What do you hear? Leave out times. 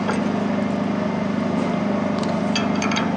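Scattered light metallic clinks and taps of bolts and hardware being handled while an air spring is bolted by hand to its steel upper mount.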